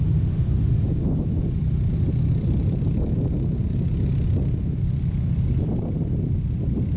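ATV (quad bike) engine running as it drives past along the sand, its note weakening in the second half, over the rumble of heavy breaking surf and wind on the microphone.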